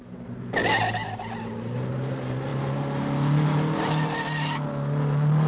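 A 1950s rally saloon car driven hard through a tight bend, its engine note rising as it comes on. Its tyres squeal briefly about a second in, again around four seconds, and loudest near the end.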